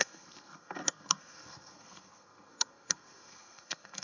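A handful of sharp, irregular clicks and small handling knocks from a handheld flashlight as it is handled and switched back on, several clustered about a second in.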